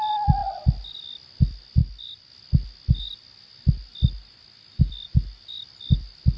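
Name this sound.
heartbeat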